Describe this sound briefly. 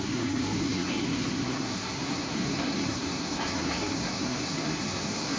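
Small drum coffee roaster running: a steady mechanical drone with a constant low hum over an even hiss.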